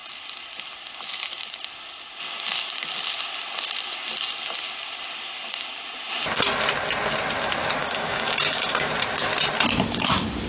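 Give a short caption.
Sliced garlic frying in oil in a pan.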